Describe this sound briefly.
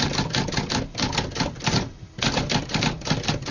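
Typewriter keys clacking in a fast, irregular run of strikes.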